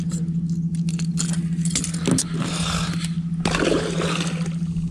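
Boat motor running with a steady hum, with two sharp knocks and a scraping rustle in the middle.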